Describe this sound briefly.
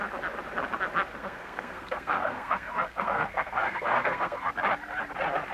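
A flock of poultry calling.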